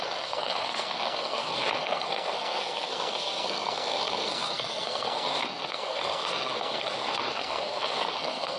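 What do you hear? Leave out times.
Battery-powered Plarail toy train running along plastic track: a steady rattle of the motor and plastic wheels, with frequent sharp clicks as the wheels pass over the track joints.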